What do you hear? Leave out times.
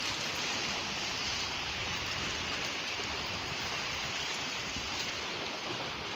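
Sea waves washing against a rocky shore, a steady rushing, with wind buffeting the microphone.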